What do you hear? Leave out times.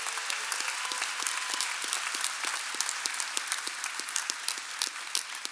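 Audience applauding.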